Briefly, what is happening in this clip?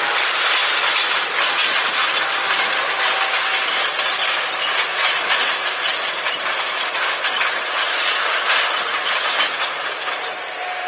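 Ford 1156 articulated tractor's 470 hp diesel engine pulling under tillage load, with the steady clattering and rattling of the 9-shank Case IH Ecolo-Tiger 875 disk ripper working through corn stalks.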